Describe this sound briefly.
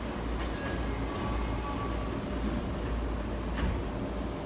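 Tokyu 8500-series commuter train running through a subway tunnel: a steady low rumble of wheels and traction gear on the rails.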